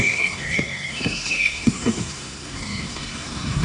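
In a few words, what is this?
bird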